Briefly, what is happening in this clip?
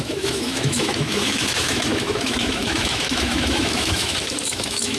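A loft full of domestic fancy pigeons cooing, many birds overlapping in a steady low murmur, with scattered light clicks.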